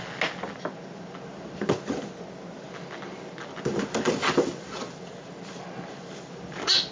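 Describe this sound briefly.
Kittens play-fighting, giving a few short cries and squeaks in separate bursts.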